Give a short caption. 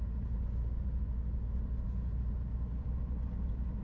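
Scania R440 truck under way, its diesel engine a steady low drone with road noise.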